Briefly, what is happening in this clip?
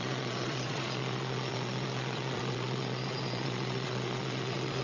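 Steady drone of a light helicopter's engine and rotors in flight, heard from inside the cabin: an even, unchanging hum with a few steady higher tones over it.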